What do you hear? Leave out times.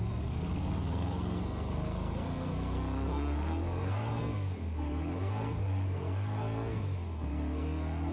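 Muscle car's engine heard from inside the cabin, running loud and accelerating, its pitch climbing and falling back several times as it pulls through the gears.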